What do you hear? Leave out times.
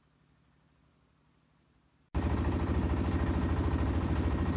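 Boat engine running steadily, a loud, even low drone.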